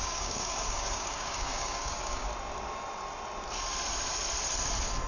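Work Sharp Culinary E5 electric knife sharpener running with a faint steady motor whine while a kitchen knife blade is drawn through its sharpening slot with a soft hiss. The hiss grows louder about three and a half seconds in and again near the end.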